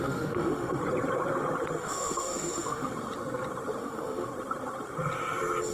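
Underwater noise picked up by a diver's camera: a dense crackling hiss with a few sharp clicks.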